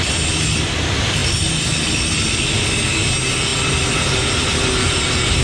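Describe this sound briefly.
Angle grinder grinding steel, taking the tips off a bracket on a concrete boom pump's pipe mount.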